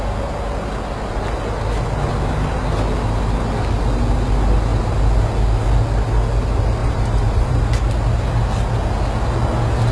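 Diesel truck engine idling, heard close up in the open engine bay: a steady low drone that grows a little louder a few seconds in.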